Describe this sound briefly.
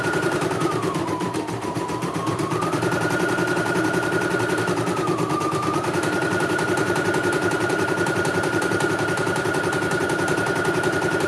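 CNY E900 portable embroidery machine stitching a design at speed: a steady motor whine over the rapid clatter of the needle. The whine drops in pitch and picks up again a few times as the machine briefly slows.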